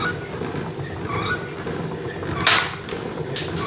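Light wooden clicks from a wooden piston being handled in a turned wooden air cylinder, with one sharp click about two-thirds of the way in, over a steady low hum.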